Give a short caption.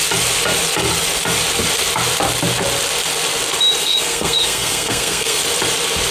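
Chopped onion sizzling in hot coconut oil in a nonstick frying pan while a spatula stirs it.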